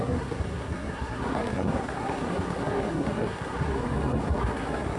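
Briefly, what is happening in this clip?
Motor scooter running along at road speed, its engine tone steady, with wind buffeting the microphone in uneven gusts.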